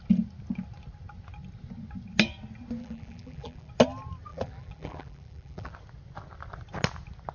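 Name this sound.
pouring water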